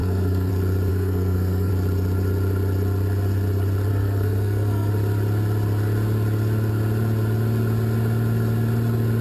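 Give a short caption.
Diesel engines of a twin-engine Cat 627 scraper running steadily under way, heard from the operator's cab as a loud constant drone, with slight shifts in engine note a few times.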